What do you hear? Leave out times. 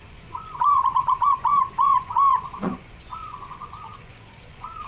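Zebra doves (perkutut) cooing in repeated staccato phrases.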